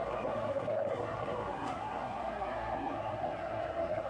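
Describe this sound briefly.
Tokyu 9000 series electric train heard from inside the car.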